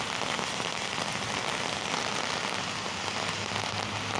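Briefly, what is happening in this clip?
Heavy rain pouring down on a city street, a steady dense hiss.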